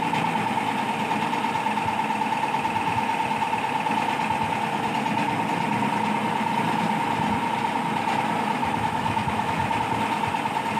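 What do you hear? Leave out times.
A steady motor-like hum with a constant high whine, unchanging throughout.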